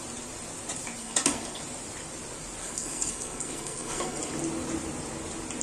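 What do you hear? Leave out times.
Lauki koftas deep-frying in hot oil in a kadhai: a steady sizzle with fine crackles.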